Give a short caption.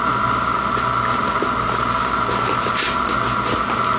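Paper liner-note sheets and a cardboard gatefold LP sleeve being handled: scattered rustles, light taps and clicks.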